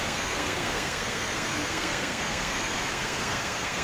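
Steam hissing steadily out of a pressure cooker's lid as it vents.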